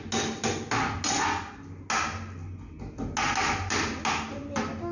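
Metal spoon scraping and knocking against a frying pan while Maggi noodles are stirred, in quick irregular strokes about three a second.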